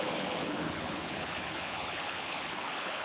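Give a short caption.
Guinea pigs munching and rustling through a pile of fresh-pulled garden weeds: a dense, fine crackle of chewing and leaf rustle, dotted with small clicks.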